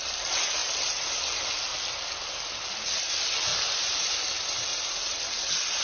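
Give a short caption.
Pieces of fish dropped one after another into hot mustard oil in a kadhai, sizzling loudly.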